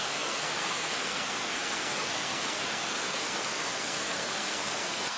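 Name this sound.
waterfall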